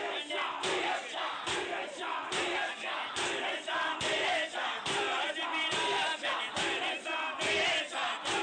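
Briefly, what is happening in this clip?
A crowd of men performing matam, striking their bare chests with open hands in a steady rhythm of sharp slaps, while many male voices shout together.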